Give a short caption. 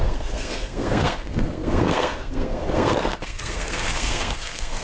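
Crushed ice and soft freezer-frost ice being bitten and chewed close to the microphone: a steady run of crunches, one after another.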